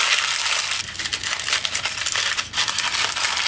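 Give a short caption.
A sheet of baking paper being crumpled and scrunched by hand.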